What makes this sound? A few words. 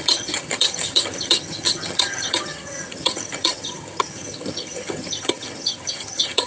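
filter tube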